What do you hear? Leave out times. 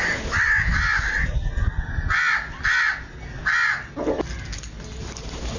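House crows cawing.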